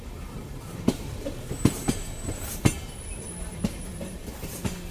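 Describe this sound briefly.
Passenger train coaches rolling over the yard tracks, heard from aboard at the open door: a steady low rumble of wheels on rail.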